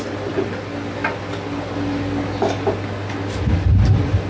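Chopsticks tapping and scraping against small porcelain rice bowls as people eat: scattered light clicks over a steady low hum. A dull low thump about four seconds in is the loudest sound.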